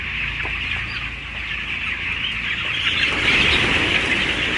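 A large flock of 16-day-old broiler chickens cheeping and chirping together in a dense, steady chatter, which grows louder a little over three seconds in.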